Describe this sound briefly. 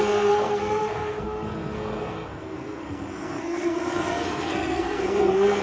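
Engines of a field of topless modlite race cars running at racing speed.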